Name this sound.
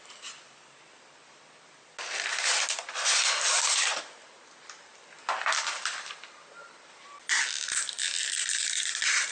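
packaging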